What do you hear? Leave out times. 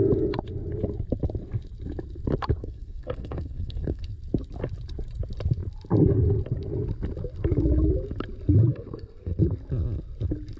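Water noise picked up by a camera underwater: a steady low rumble with recurring gurgling swells and scattered sharp clicks and knocks.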